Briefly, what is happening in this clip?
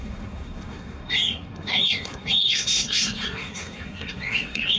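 A bird chirping.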